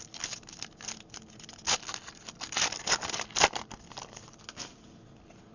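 Foil trading-card pack being torn open and its wrapper crinkled: a rapid, irregular run of crackles that stops about four and a half seconds in.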